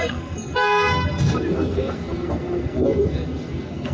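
A car horn honks once, a short steady blast about a second in, over low street noise.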